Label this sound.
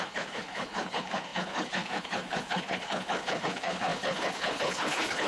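steam locomotive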